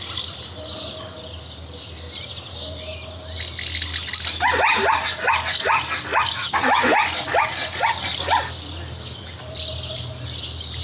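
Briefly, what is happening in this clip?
Birds chirping and calling outdoors.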